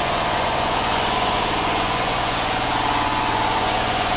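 Power generator's engine running at a steady speed, a constant drone with no change in pitch or level.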